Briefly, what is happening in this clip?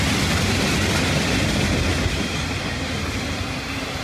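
Freight cars of a long train rolling past close by: a steady rumble of steel wheels on rail, with clickety-clack over the rail joints.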